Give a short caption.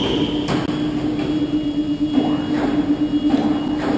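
Steady workshop machinery hum with a loud noisy background, broken by several sharp clanks or hisses at irregular intervals.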